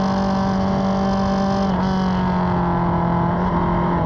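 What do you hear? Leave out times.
Motorcycle engine running under way at cruising speed, heard from the rider's own bike.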